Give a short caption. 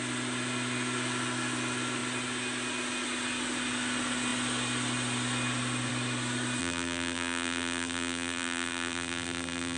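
Backpack leaf blower's small petrol engine running steadily at high speed, with the rush of air from the blower tube.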